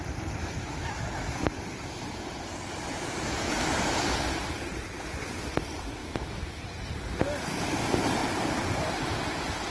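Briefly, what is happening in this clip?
Small sea waves breaking and washing up on a sandy beach.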